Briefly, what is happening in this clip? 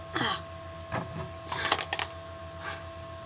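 Handling noise of a toy being picked up and brought close to the microphone: a few scattered rustles and knocks.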